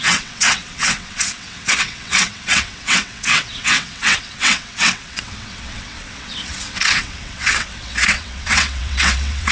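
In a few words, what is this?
spice grinder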